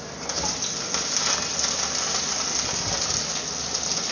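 Sliced onions frying in hot oil in a kadai, a steady sizzling hiss that gets louder about half a second in.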